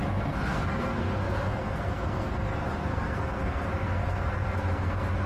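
High-reach demolition excavator working, a loud, steady diesel engine drone with a rushing noise over it as its shear jaw works on the concrete structure.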